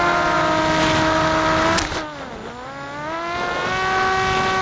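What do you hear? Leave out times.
Onboard sound of an RC combat wing's propeller motor in flight, a steady buzzing note whose pitch rises and falls with throttle and manoeuvres.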